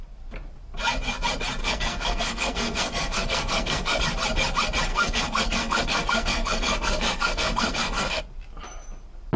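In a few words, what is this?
hacksaw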